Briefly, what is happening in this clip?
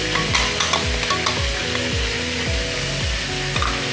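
Raw rice sizzling as it fries in hot oil with cumin seeds, stirred with a plastic spatula in the pan.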